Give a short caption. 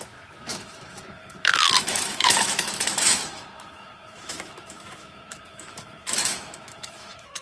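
Plastic fidget toys clicking and tapping against the wire bars of a chinchilla cage, in scattered light knocks.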